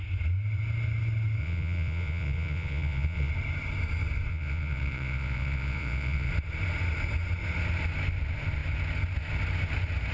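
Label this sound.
car engine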